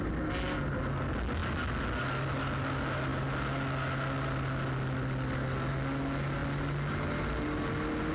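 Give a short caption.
Front-wheel-drive sport compact race car's engine heard from on board, running hard under racing load, its pitch rising and falling as the throttle is worked through the turns, over steady wind and road noise.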